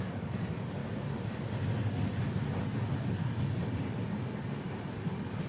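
Express train passing at speed alongside a platform: a loud, steady rushing rumble of coaches and wheels on the track, swelling slightly midway.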